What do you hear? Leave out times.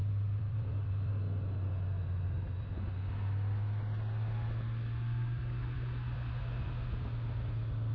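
Motorcycle engine running steadily at road speed, a strong low drone under a wash of wind and road noise.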